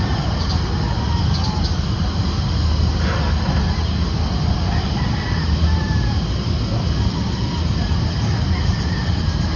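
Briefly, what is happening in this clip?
Dusk insect chorus.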